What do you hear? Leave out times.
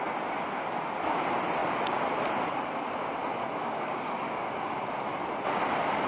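Steady rushing of the Iguazú Falls in flood: a huge volume of water pouring over the cliffs. The sound is a dense, even noise that jumps in level and brightness a few times.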